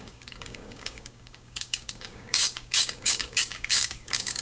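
Ratcheting hand screwdriver driving small screws into a G10 knife scale. About halfway in, a quick run of short rasping strokes, about four or five a second, as the ratchet is worked back and forth.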